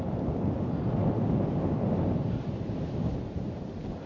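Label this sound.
wind noise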